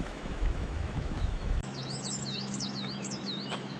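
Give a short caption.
Footsteps on a gravel forest track.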